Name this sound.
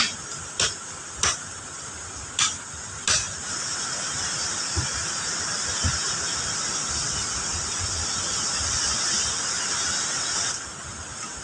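tool strikes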